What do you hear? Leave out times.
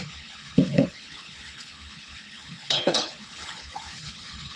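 Malabar spinach with pumpkin and potato cooking in a metal kadai, sizzling steadily as it is stirred with a spatula.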